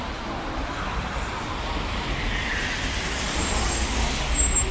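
City bus engine rumbling with road traffic noise, growing gradually louder, with a brief high squeak about four and a half seconds in.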